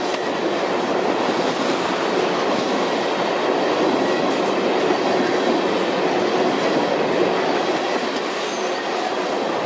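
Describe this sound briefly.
Freight train passing close by.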